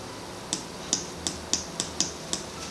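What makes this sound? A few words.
computer keyboard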